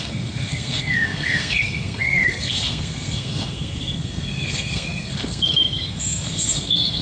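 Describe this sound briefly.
Birdsong: small birds chirping and warbling in quick overlapping phrases, over a steady low rumble of outdoor background noise.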